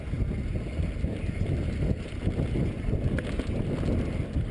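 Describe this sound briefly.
Mountain bike riding fast down dirt singletrack, heard from a helmet-mounted camera: wind rushing over the microphone and tyre noise, with constant rattling and knocking of the bike over roots and bumps.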